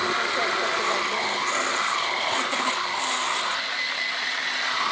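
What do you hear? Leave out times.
Small electric chopper's motor running in two bursts as it chops cabbage coarsely.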